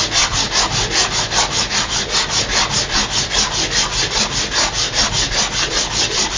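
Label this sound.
sanding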